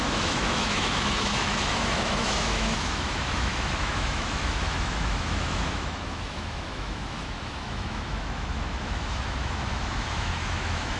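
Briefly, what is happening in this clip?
City road traffic: a steady rumble of passing cars.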